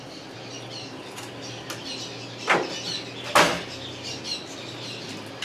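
A wooden slat scraping and knocking against a wooden post as it is handled, twice about a second apart, the second longer and louder.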